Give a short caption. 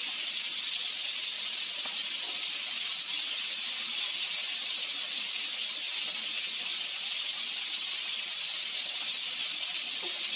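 A pot of mung bean soup boiling hard on the stove with a steady hiss. The beans are being cooked down so the soup thickens.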